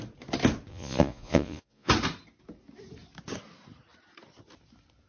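Plastic strapping being cut off a cardboard shipping box and the box being handled: a run of scrapes and knocks for about two seconds, a sharp knock just after, then a few lighter clicks that die away.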